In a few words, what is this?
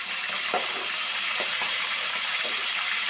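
frying food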